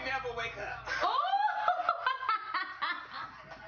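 A woman laughing hard, with talking and laughter from a group in a played video mixed in. The laughter builds from about a second in.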